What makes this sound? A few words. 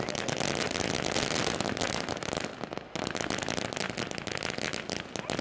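firework fountain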